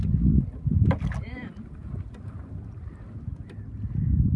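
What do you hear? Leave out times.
Wind buffeting the microphone outdoors over open water.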